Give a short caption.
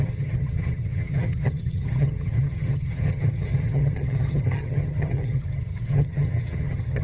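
Strong wind buffeting the microphone of a camera mounted on a Sunfish sailboat's deck, a continuous low rumble, with water rushing and splashing past the hull as the boat sails hard in heavy wind.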